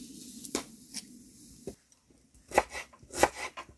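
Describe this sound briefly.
Kitchen knife chopping onion on a wooden cutting board: uneven knocks of the blade striking the board.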